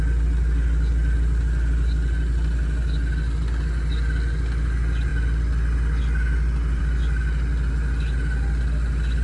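The roller handpiece of a body-contouring massage machine, running with a steady low hum, a faint wavering whine above it, and a faint tick about once a second.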